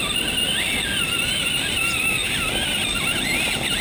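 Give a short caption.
Electric motor and geartrain of a Traxxas Summit RC crawler whining as it climbs, the pitch wavering up and down with the throttle and growing louder as it nears.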